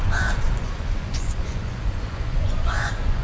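A bird calling outdoors: short calls about half a second in and again near the end, over a steady low rumble, with a couple of brief sharp clicks.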